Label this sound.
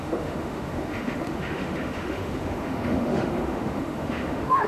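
bird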